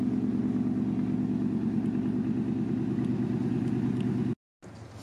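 Ford F-150's V8 idling steadily shortly after a cold start, loud inside a garage. It cuts off suddenly about four and a half seconds in, leaving quieter room sound.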